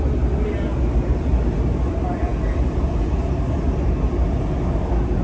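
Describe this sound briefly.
Steady rumble of a metro train in motion, heard from inside the rail car.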